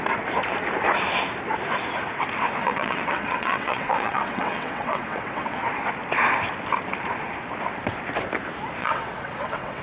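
A young boxer and another dog play-fighting, heard faintly: scuffling and short dog noises throughout, with a sharper, louder sound near the end.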